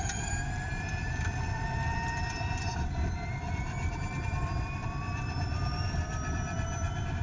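Gen2 Formula E car's electric motor and gearbox whining, the whine rising slowly in pitch as the car speeds up, over a steady low rumble of tyres and road.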